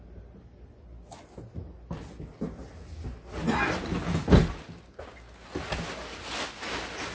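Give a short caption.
Stroller parts being pulled out of a cardboard box.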